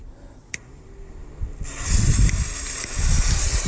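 A single click, then about two seconds in a smoke grenade ignites and starts hissing steadily, over a low rumble.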